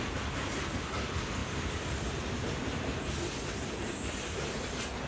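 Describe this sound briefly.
Freight cars of a CN train rolling past over a steel girder railway bridge: steady wheel rumble and clatter on the rails.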